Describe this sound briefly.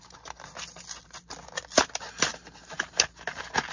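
A small cardboard minifigure box being opened by hand: cardboard flaps pulled apart, with rustling, scraping and a string of sharp clicks and snaps.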